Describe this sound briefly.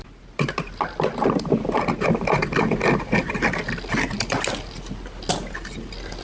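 A small driver and its metal bracket being worked loose from an old Bose Direct/Reflecting speaker cabinet with pliers and a screwdriver: scattered clicks, scrapes and metal rattles.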